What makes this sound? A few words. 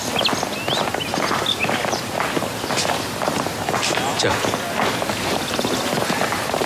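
footsteps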